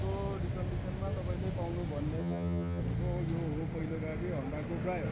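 A man talking, over a steady low rumble of road traffic.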